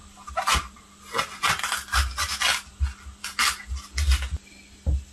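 Kitchen knife cutting a red bell pepper on a plastic chopping board: irregular crisp cuts through the flesh and taps of the blade on the board, with a few soft knocks.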